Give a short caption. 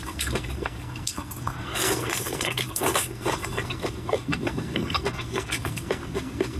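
Close-up eating sounds.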